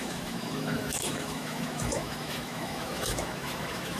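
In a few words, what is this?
mouse and keyboard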